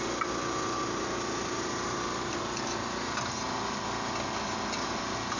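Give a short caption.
Steady mechanical hum and rush from the stall's equipment.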